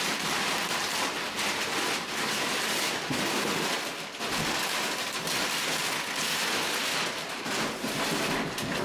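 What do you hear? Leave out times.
Christmas wrapping paper being torn and crumpled off a large gift box.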